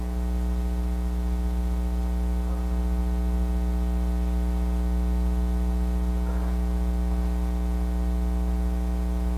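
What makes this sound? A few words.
mains hum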